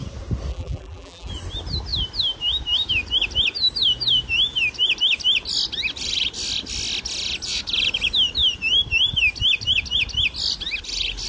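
Caged Trinidad bullfinch (chestnut-bellied seed finch) singing: a rapid run of quick downward-sliding whistled notes, broken from about halfway by harsh buzzy trills, with another buzzy burst near the end.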